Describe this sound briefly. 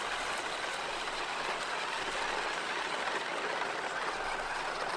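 Traxxas TRX-4 RC crawler towing two other RC trucks over dry leaf litter: a steady crunch and rustle of tyres on leaves and twigs.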